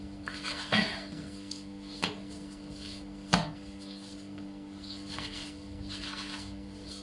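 Plastic bench scraper cutting and scraping bread dough on a floured granite countertop, with soft rubbing as the dough pieces are rolled into balls by hand. Three light knocks, about 0.6, 2 and 3 seconds in, over a faint steady hum.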